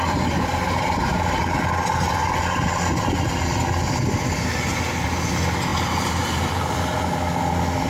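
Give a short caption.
Kubota DC-105X rice combine harvester running steadily under load while cutting rice.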